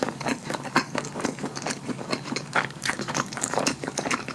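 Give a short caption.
Close-miked wet chewing and lip smacking of a person eating a chili cheese dog drenched in cheese sauce, a steady run of small sticky clicks.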